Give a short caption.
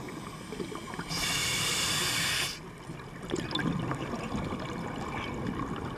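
Scuba diver breathing through a regulator, heard underwater.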